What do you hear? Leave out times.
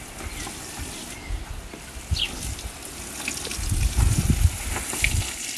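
Water running and splashing in two longer stretches, with scattered light knocks and clinks.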